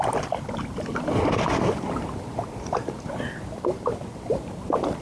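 A hooked trout splashing and thrashing at the water's surface, with many small plops of drops falling back; the biggest splash comes about one and a half seconds in.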